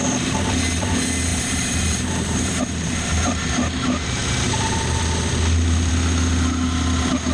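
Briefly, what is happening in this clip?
Grizzly G0513 17-inch bandsaw ripping a wet mesquite log: a steady motor hum under the blade's cutting noise, the green wood hard to push through.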